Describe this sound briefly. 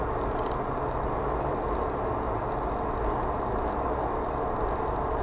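Steady road and engine noise of a vehicle driving at speed on an open road, heard from inside the cabin.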